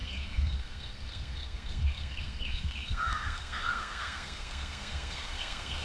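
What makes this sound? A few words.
birds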